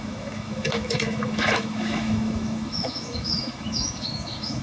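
Two sharp clicks a little over half a second in, then a brief clatter, from a sealant caulking gun being handled and set aside. Birds chirp faintly through the second half.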